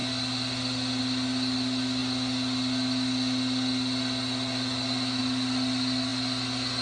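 Flow bench motors running steadily, pulling air through a Harley-Davidson M8 cylinder head port at 28 inches of test pressure. The sound is a loud, even whine and rush of air, and its pitch dips slightly near the end.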